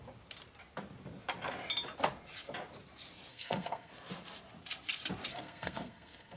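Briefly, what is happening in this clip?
Irregular metallic clinks, knocks and light scrapes as a turbocharger is worked free and lifted out of a van's diesel engine bay by hand, its metal housing bumping against the surrounding pipes and brackets.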